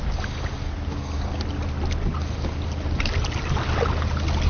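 A boat's motor running with a steady low hum, under wind and choppy water noise.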